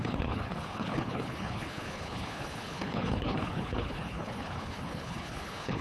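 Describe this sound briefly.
Fireworks display.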